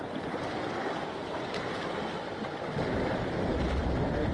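Wind and sea noise, the wind buffeting the microphone more heavily from about three seconds in.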